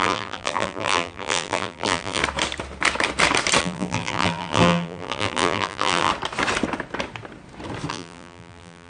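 Anti-static shielding bag crinkling and crackling as hands open it and pull a device out, with one louder crackle about halfway through; the rustle dies down near the end.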